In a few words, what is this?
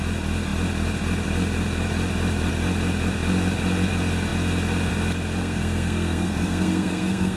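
motorcycle engine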